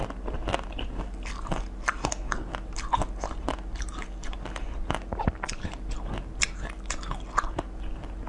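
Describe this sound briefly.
Close-miked eating sounds: repeated bites and chewing of sweets, a dense run of quick sharp clicks and crunches.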